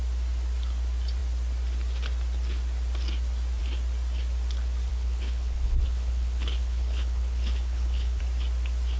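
Mouth-close crunching of Honey Tong Tong potato snack chips being chewed: a run of small crisp crackles. A steady low electrical hum runs under it, and a single low thump comes about five and a half seconds in.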